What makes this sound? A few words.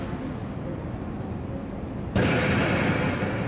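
rifle drill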